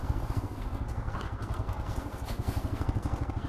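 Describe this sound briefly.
Motorcycle engine running steadily under way: a dense low engine note with fast, even pulses and no change in pace.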